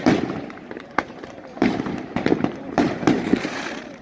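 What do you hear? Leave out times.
Fireworks going off.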